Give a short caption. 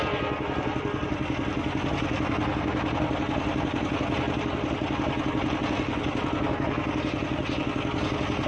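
Engine-driven table circular saw running with a steady, fast pulsing beat while a mindi (chinaberry) log is fed along its blade.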